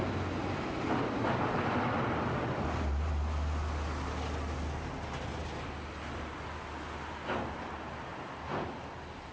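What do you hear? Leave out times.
China Railways SY-class 2-8-2 steam locomotive working a freight train.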